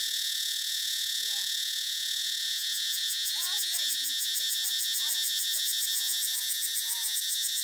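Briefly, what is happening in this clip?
A cicada singing close by.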